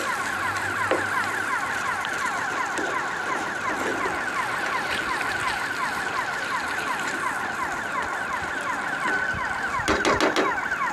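Birds chirping steadily outdoors in a dense chorus of quick falling chirps. Near the end come four quick metallic taps, a ladle knocked against the rim of a steel wok.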